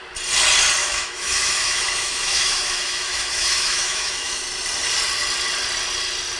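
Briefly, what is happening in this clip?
A gouge cutting a cove into a wooden spindle spinning on a wood lathe: a rough scraping hiss that swells and fades as the tool is pushed into the wood, over the lathe's steady motor hum.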